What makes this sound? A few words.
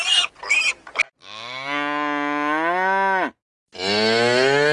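cow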